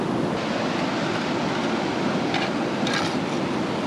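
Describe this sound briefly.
Steady rushing water noise.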